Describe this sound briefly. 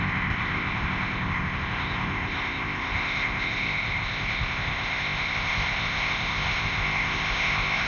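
A vehicle's engine running while riding along.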